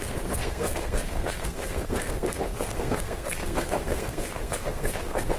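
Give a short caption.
Cocktail shaker being shaken hard with ice and liquid.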